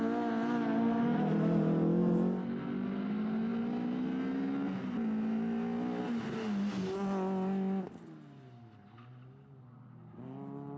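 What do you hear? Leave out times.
Peugeot 306 rally car's engine driven hard.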